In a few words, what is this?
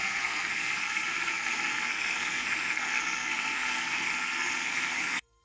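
food processor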